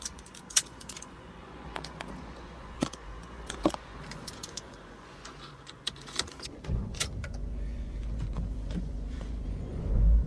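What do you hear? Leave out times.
Wind and outdoor noise.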